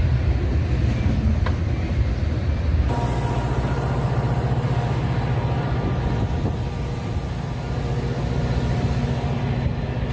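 Diesel-hauled commuter train standing at a platform, its engines running with a steady low rumble and faint humming tones. The sound changes abruptly about two and a half seconds in, to a similar steady rumble from another standing train.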